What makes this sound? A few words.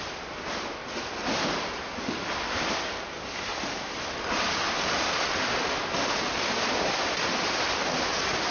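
plastic bag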